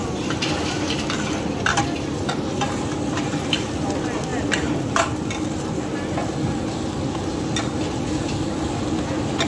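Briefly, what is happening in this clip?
Egg for an oyster omelette sizzling in oil in a large wok, while a metal ladle and spatula scrape and knock against the pan in sharp, irregular clacks over the steady frying.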